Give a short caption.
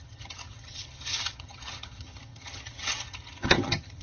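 Thin printed tissue paper rustling and crinkling as the sheet is picked up and handled.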